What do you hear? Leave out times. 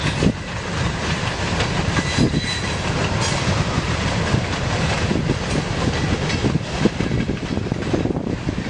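Loaded coke hopper cars of a CSX freight train rolling past, their wheels clicking and knocking over the rail joints over a steady rumble.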